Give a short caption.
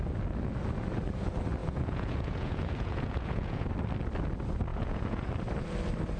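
DJI quadcopter's propellers and motors buzzing, heard from the camera on board, mixed with heavy wind rushing over the microphone.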